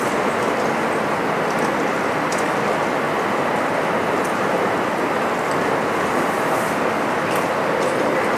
tondatei.de: hamburg, bremer reihe - straßenatmo